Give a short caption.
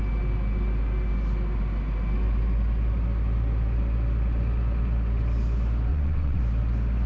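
Massey Ferguson 7718S tractor's six-cylinder diesel engine running steadily, heard from inside the cab, with a steady whine over the drone.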